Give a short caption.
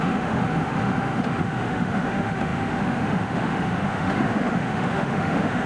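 Steady engine and road noise heard from inside a moving car.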